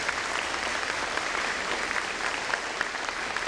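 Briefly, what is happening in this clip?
Audience applauding.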